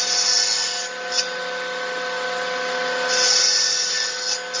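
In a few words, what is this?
table saw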